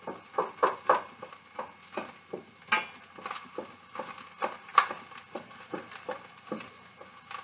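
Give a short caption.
A utensil scraping and tapping against a stainless steel skillet as crushed garlic is stirred in oil.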